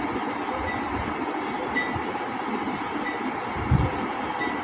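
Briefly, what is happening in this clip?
Steady background rumble and hiss.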